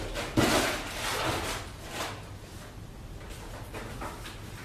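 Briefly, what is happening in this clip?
A large cardboard shipping box and its packaging being handled: a couple of knocks and a dull thud.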